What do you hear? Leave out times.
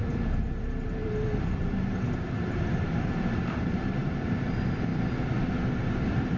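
Scania K280UB bus heard from on board under way, its 9.3-litre five-cylinder Scania diesel and ZF Ecomat six-speed automatic running steadily, with a steady high whine.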